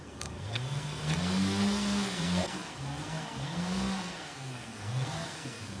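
A motor vehicle engine revving up and dropping back several times.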